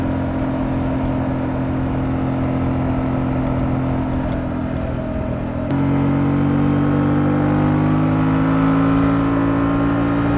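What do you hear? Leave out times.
Honda Transalp 750's parallel-twin engine pulling through a series of bends at road speed, heard from the rider's seat.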